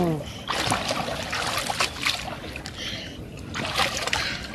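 Swimming-pool water sloshing and lapping as children swim close by, with small irregular splashes.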